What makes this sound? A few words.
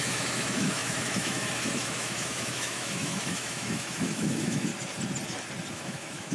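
tractor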